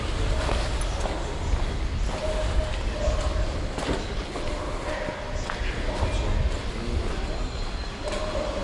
Ascolto il tuo cuore, città. I listen to your heart, city. Several chapters **SCROLL DOWN FOR ALL RECORDINGS** - “Posting postcards on May 1st at the time of covid19” Soundwalk
“Posting postcards on May 1st at the time of covid19” Soundwalk
Chapter LXII of Ascolto il tuo cuore, città. I listen to your heart, city.
Tuesday April 28th 2020. Walking to outdoor market and posting postcard, San Salvario district, fifty two days after emergency disposition due to the epidemic of COVID19.
Start at 11:23 a.m. end at h. 11:50 a.m. duration of recording 27’17”
The entire path is associated with a synchronized GPS track recorded in the (kml, gpx, kmz) files downloadable here: